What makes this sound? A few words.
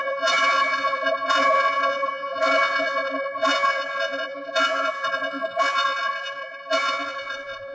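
bell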